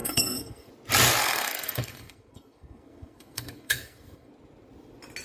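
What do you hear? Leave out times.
Hand assembly of a rotary hammer's tool holder and gear housing: scattered metal clicks, clinks and knocks as parts are fitted.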